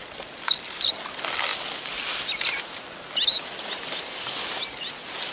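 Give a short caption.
Forest vegetation rustling and crackling in irregular stretches, with a handful of short, high bird chirps.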